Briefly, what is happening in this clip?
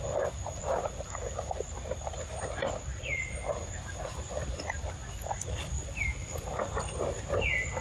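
Long-tailed macaque eating ripe papaya: irregular small wet smacks and squelches as it bites and chews the soft flesh. A few short falling chirps and a faint steady high whine sound in the background.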